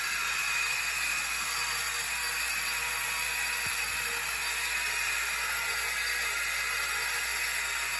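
White Mountain electric ice cream freezer motor running steadily, driving the can in the ice-packed wooden tub. The motor turns on a homemade bushing greased with Lubriplate.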